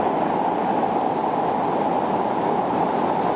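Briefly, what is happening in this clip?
Fast mountain river rushing through boulder-strewn whitewater rapids: a loud, steady, unbroken rush of water.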